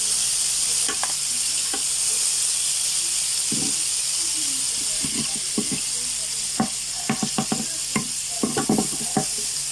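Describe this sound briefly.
Margarine sizzling as it melts in a nonstick pan, a steady hiss, while a wooden spatula stirs and knocks against the pan.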